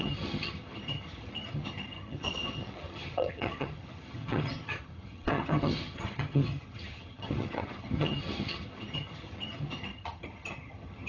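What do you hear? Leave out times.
Kitchen clatter of a spoon clinking and stirring in a ceramic mug, its ringing clinks coming in quick runs.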